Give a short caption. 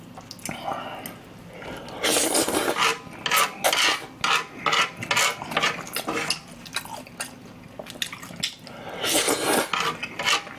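Close-miked eating of chewy spicy jjolmyeon noodles.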